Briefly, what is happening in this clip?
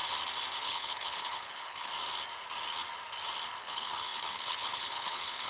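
Sears Craftsman 2 1/8 horsepower circular saw with a 7 1/4 inch blade, mounted as a chop saw, running free with a high whine and cutting nothing.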